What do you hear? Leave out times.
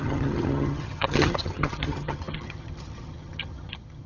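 Suzuki Jimny's 1.5-litre four-cylinder engine running at crawling speed over rough forest ground, heard from inside the cabin, with scattered sharp clicks and knocks.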